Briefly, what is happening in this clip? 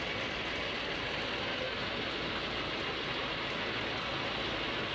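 Fire truck running with a steady, even rushing noise that holds at one level and has no clear tone or knocks.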